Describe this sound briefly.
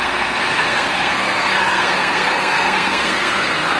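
Heat gun's electric blower running steadily with an even airy rush and a faint hum, as it heats tail light tint film.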